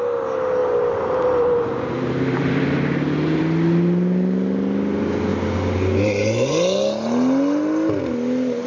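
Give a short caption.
BMW M235i's turbocharged straight-six through an aftermarket Armytrix exhaust, accelerating hard several times. The engine note climbs in pitch through each gear and drops at each upshift.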